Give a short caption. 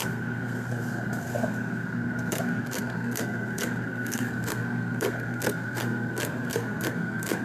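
Stainless slant-tip tweezers clicking shut as hairs are plucked from a lace frontal wig's hairline.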